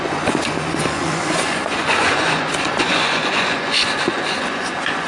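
Paper brochure card being handled and held up: soft rustles with a few light clicks scattered through.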